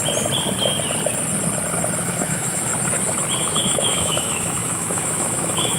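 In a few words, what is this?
animal calls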